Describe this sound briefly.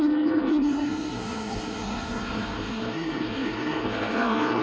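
Triumph Daytona 675's inline three-cylinder engine at racing speed, close up on the bike: the revs climb, hold, fall away and climb again.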